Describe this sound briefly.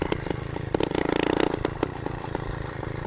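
Small two-stroke motorized-bicycle engine running at riding speed, with a fast, buzzy firing rhythm.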